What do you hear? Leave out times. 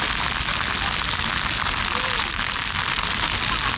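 Rows of arching fountain jets spattering steadily onto wet stone paving, a continuous rain-like hiss, with a low rumble underneath and crowd chatter.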